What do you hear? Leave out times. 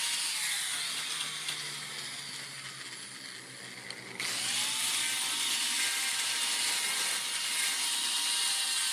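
Angle grinder with a sanding disc running and grinding a small steel ring held in pliers, a steady motor whine over the grinding noise, louder after a short dip.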